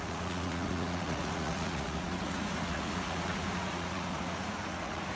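Ocean surf washing and breaking over dark rocks in a steady rush of white noise. A steady low mechanical hum runs beneath it and fades out near the end.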